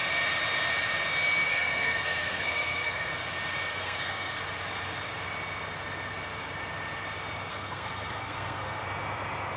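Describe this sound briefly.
Twin jet engines of a Sukhoi Su-57 fighter taxiing: a steady high whine with two piercing tones over a rush of exhaust noise.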